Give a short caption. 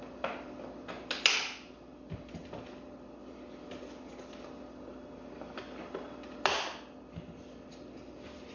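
Sharp plastic clicks and snaps from a C8 Corvette's center console side trim panel being worked loose from its tabs.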